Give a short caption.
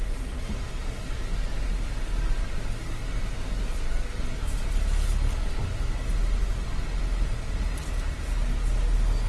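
A 4x4 creeping up a rough dirt trail in four-wheel low, heard from inside the cab: a steady low rumble of engine and drivetrain at low speed.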